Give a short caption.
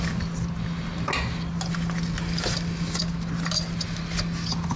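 Hands handling and unclipping plastic wiring-harness connectors and clips at the ignition coils, giving scattered light clicks and rattles over a steady low hum.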